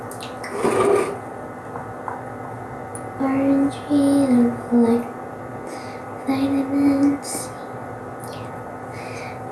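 A young girl's voice in a few short, quiet pitched phrases, too indistinct to make out as words. There is a brief rustle of handling about half a second in.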